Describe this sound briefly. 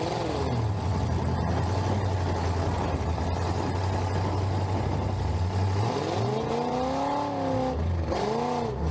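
Demolition derby car's engine heard from inside the cabin, idling with a steady drone and revved up and back down in short throttle blips.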